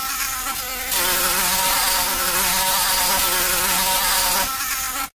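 A fly buzzing in flight: a wavering hum with many overtones that grows louder about a second in, eases back near the end and then cuts off abruptly.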